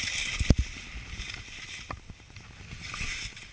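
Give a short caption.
Skis scraping and hissing over snow on a run down through trees, with wind rumbling on the body-worn camera's microphone.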